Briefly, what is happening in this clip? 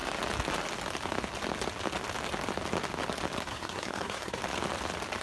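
Heavy rain falling steadily, a dense patter of drops hitting the tarp overhead and the ground around it.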